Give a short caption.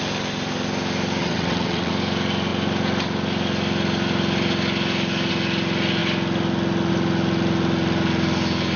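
A Mobile Dimension Saw's engine running steadily under load while its circular blade saws through a huge log, with a hiss from the cut.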